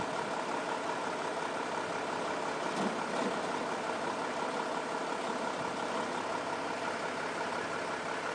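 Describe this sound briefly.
A heavy diesel engine idling steadily.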